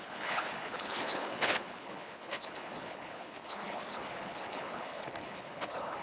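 Dry-erase marker squeaking faintly on a whiteboard in a series of short, high strokes as figures are written.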